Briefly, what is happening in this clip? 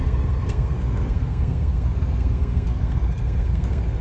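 A 1957 Land Rover Series 1's four-cylinder engine running as the vehicle drives along, heard from inside the cab.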